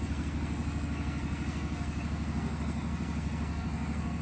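A small engine running steadily at an even speed, a low throbbing with a fast, regular pulse.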